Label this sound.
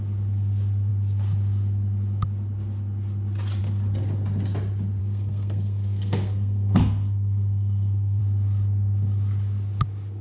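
kitchen hum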